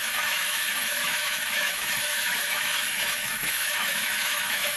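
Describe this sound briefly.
Frankford Arsenal wet/dry media separator being hand-cranked.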